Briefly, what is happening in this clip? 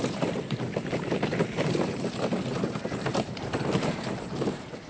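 Plastic kids' wagon rolling over a gravel path: a continuous crunching rattle of its wheels on the stones.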